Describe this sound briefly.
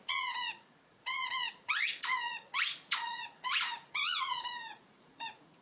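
A dog's plush squeaky toy squeaking over and over in quick runs as a Jack Russell terrier bites and chews it, stopping briefly a couple of times.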